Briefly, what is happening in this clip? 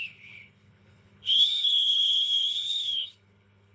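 A high whistled tune.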